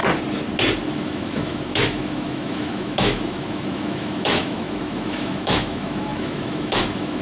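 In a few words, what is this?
body slap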